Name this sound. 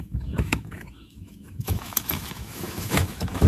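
rustling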